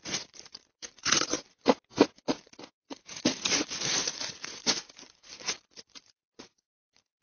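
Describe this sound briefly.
Close-up eating sounds of spicy crisp-skinned fish: crackly crunching bites and the flesh being torn off the bones by gloved hands, in irregular bursts with pauses.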